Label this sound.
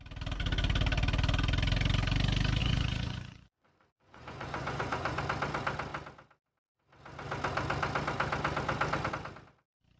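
tractor engine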